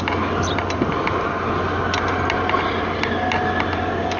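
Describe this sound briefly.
Harbour ambience: a steady low hum under an even background noise.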